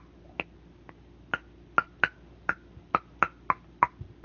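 A quick, uneven run of sharp clicks, about three a second, each with a short ringing pitch.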